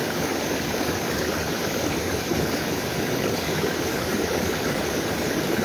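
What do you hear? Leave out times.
A small stream rushing and splashing steadily over rocks in a short cascade of whitewater.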